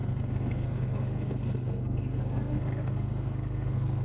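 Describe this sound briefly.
Polaris Sportsman 500 ATV's single-cylinder four-stroke engine running steadily while the quad is driven along, heard from on board.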